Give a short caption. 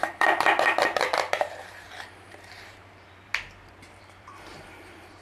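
A metal spoon knocking and scraping against stainless steel bowls.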